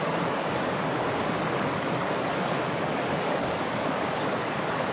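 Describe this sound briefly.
Mountain stream running full over rocks: a steady, loud rush of water.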